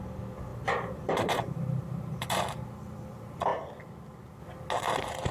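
Short scraping and rustling sounds, five or six of them about a second apart, as electrical wires are worked with a hand tool at a sliding-gate opener's control board, with a sharp click near the end. A steady low hum runs underneath.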